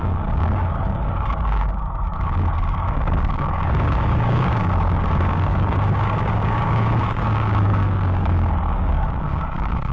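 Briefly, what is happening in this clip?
Motorcycle engine running under way, heard close up from a camera on the bike's leg protector, its pitch rising and falling with throttle and gear changes, over heavy steady road and wind noise.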